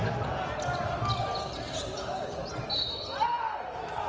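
Live sound of a basketball game on an indoor court: the ball bouncing, players and spectators calling out, and a short high squeak about three seconds in. It cuts in suddenly at the start.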